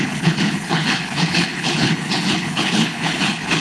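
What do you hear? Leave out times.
Steam locomotive working up a grade.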